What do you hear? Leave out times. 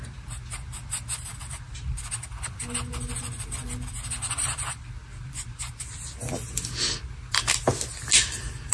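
Brush-tip alcohol marker stroking across sketchbook paper, a faint scratchy rubbing in short strokes.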